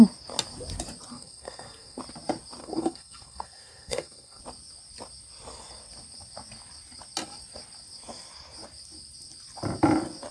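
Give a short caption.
Crickets and other night insects chirring steadily at two high pitches, with scattered small clicks and taps of eating and dishes.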